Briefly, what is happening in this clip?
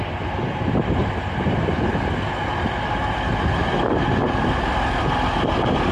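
Two coupled Class 185 diesel multiple units rolling slowly past along the platform, their diesel engines running and wheels running on the rails, steady throughout.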